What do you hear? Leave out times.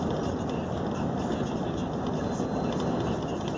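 Steady road and engine noise of a vehicle driving along, heard from inside the cab, with an even low rumble throughout.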